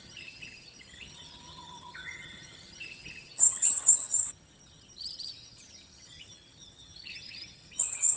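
Wild songbirds calling in woodland: a scatter of faint chirps and whistles, with two louder bursts of four quick high calls about four seconds apart.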